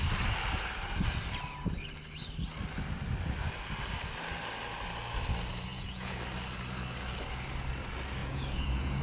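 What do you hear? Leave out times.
Brushless 3500 kV electric motor of a 2S RC touring car whining as it revs up and down again and again while the car is driven around, with low rumbles coming and going underneath.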